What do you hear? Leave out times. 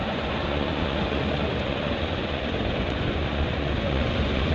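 Congested road traffic heard from inside a vehicle: the steady noise of car and truck engines running in slow stop-and-go flow, swelling now and then as heavy trucks move alongside.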